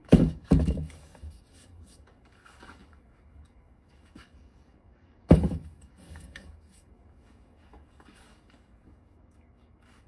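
Grain-filled plastic storage containers set down on a cupboard shelf: two knocks close together near the start and a third about five seconds later, with faint shuffling between.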